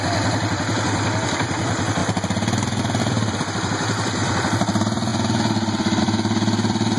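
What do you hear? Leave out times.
ATV engines running steadily at a low, even pulse.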